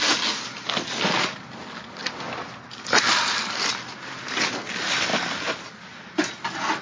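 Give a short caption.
Rummaging through dumpster trash.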